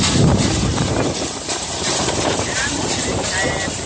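A Massey Ferguson 20 small square baler at work behind a New Holland T55 tractor: the tractor engine and the baler's mechanism running steadily, a little louder in the first second.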